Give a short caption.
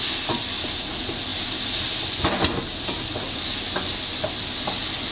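Food frying and sizzling in a pan, with the steady hiss of the frying broken by frequent clicks and scrapes of a utensil stirring.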